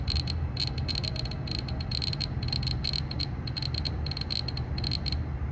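CD V-700 Geiger counter clicking at random, several sharp clicks a second, each one a detected count at a low reading on the X10 range. No high-voltage squeal comes through under the clicks: the squeal was cured by adjusting the high-voltage potentiometer.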